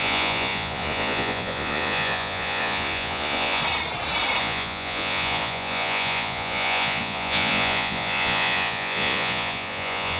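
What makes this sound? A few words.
freight train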